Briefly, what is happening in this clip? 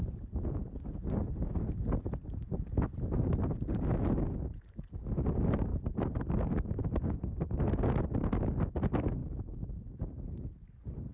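Wind buffeting the phone's microphone in loud, irregular gusts.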